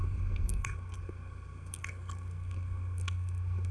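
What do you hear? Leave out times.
Close-miked wet mouth sounds from a man's mouth: sucking, lip smacks and sharp tongue clicks scattered irregularly.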